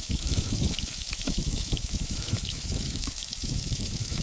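Potatoes frying in a cast-iron pan on a portable gas stove: a steady sizzle with small crackles, over a low, uneven rumble.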